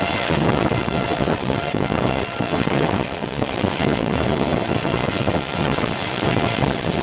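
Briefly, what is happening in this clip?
Passenger express train running at speed, heard from the open side of a coach: the steady rush and rumble of the wheels on the rails mixed with wind buffeting the microphone.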